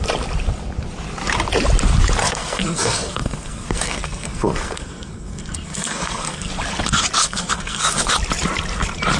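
A hooked trout splashing at the water's surface as it is drawn into a landing net, with a run of sharp splashes in the last few seconds, over handling knocks and rustling.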